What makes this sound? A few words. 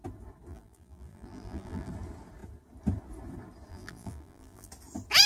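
kitten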